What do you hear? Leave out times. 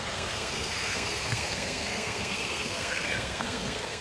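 Steady hiss of outdoor swimming-pool ambience, water sounds blended with the open air, with no single sound standing out.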